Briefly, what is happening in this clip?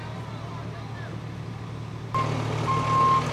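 Diesel engines of parked emergency vehicles idling with a steady low hum.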